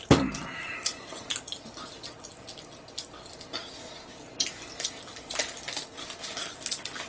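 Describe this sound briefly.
Eating and table sounds at close range.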